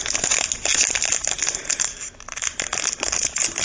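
Foil wrapper of a Pokémon trading card booster pack crinkling and crackling in the hands as it is worked open, with a run of irregular small crackles.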